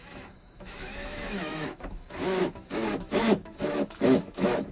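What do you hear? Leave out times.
Cordless drill-driver driving a screw into a window anchoring block.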